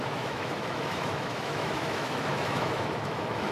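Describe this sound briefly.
Torrential rain pouring down in a steady, dense rush, with water streaming over the window glass.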